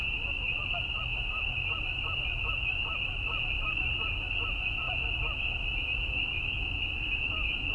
Tiny Marsh, Tiny, Ontario - Tiny Marsh in the Evening
Tiny Marsh, Tiny, Ontario - May 14, 2019
Best heard through headphones.
Marsh sounds in the evening (9:30pm) Rural marsh with Canada Geese, Peepers. Jet flies overhead. Mics placed 0.5 Km into the marsh on a dike in open area. Natural reverb from trees surrounding open water. Road noise 2Km away. Recorded with ZoomF4 with UsiPro Omni mics. No post processing used of any kind. I am a beginner and looking for CC.